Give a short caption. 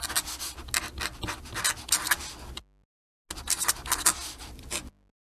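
Fountain pen nib scratching faintly across paper in quick cursive strokes.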